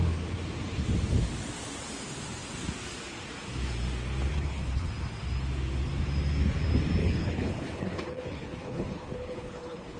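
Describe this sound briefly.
Low-floor diesel transit bus driving on a wet road. The engine revs up in several rising pulls as the bus accelerates and shifts, drops back and fades around the turnaround.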